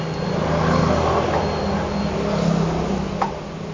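A motor vehicle's engine running nearby, swelling and then fading over about three seconds. A single sharp click comes near the end.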